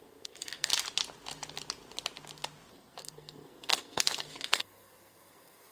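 Plastic packets of Hearty lightweight modeling clay crinkling as they are handled, a run of crackles that starts about half a second in and stops suddenly about four and a half seconds in.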